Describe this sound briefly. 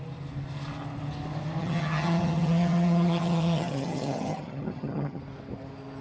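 Racing cars driving past at speed through a corner, their engines loud and changing pitch as each car goes by.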